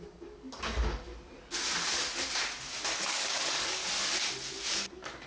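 A single thump about half a second in, then a plastic food pouch crinkling and rustling loudly for about three seconds as it is handled and opened.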